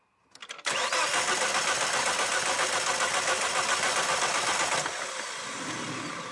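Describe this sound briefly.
A few light clicks.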